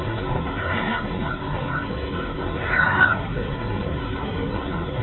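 A cat meowing twice, each call rising and falling in pitch, once about a second in and again about three seconds in, over a steady background hiss.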